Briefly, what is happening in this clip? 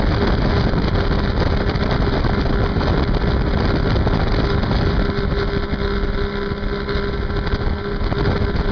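Sea-Doo RXT personal watercraft running at racing speed: a steady engine drone with a whine under heavy wind and spray noise on the microphone.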